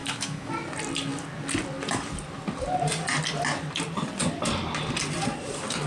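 Eating by hand from a steel plate: fingers mixing rice against the metal and chewing, heard as scattered soft clicks and taps.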